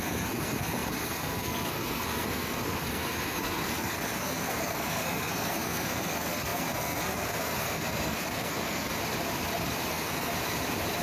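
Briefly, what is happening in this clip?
Rice combine harvester running steadily, its engine and threshing machinery making a loud, continuous mechanical din while it unloads threshed rice grain through its auger spout.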